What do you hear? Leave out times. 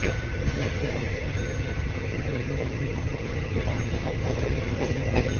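Lionel O-gauge model train running on three-rail tubular track: a steady rumble with irregular clicks of the wheels over the rail joints.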